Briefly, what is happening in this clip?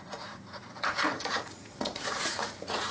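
Scissors snipping through card: several short, sharp cuts with pauses between them, as the card spines are trimmed off.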